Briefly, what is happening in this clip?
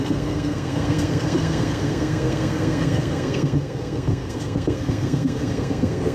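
Train running at speed, heard from on board: a steady rumble of the wheels with rapid clicking over the rail joints and a steady low hum.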